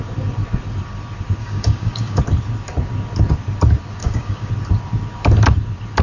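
Computer keyboard being typed on: a scattering of irregular key clicks starting about one and a half seconds in, over a steady low hum.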